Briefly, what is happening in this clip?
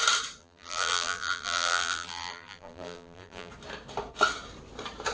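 Dry dog kibble clattering and rattling in clear plastic bottles as they are filled and handled, heard as a string of sharp clicks and several short rattling bursts.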